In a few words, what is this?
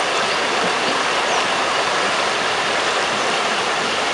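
river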